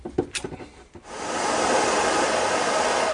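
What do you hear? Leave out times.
Light clicks and taps of copper pipe and fittings being handled.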